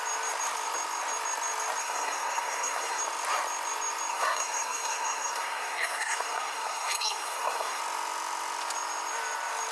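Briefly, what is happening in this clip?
Lorry and tractor engines running steadily while the stuck lorry is towed.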